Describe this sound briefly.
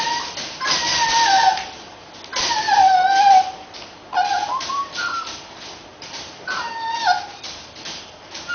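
Papillon puppy whining and yelping over and over in short, wavering, high cries, wanting to be let out of its crate. Sharp clicks and rattles come between the cries as it paws at the wire crate door.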